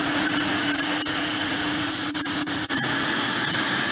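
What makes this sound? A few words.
woodworking machine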